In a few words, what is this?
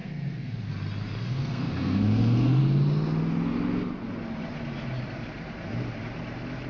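car engine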